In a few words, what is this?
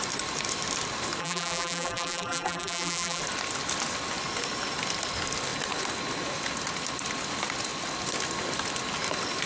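background noise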